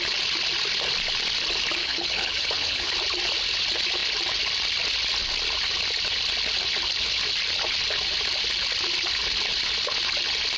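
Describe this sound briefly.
A jet of water from a pipe pouring into a pond and splashing steadily on its surface.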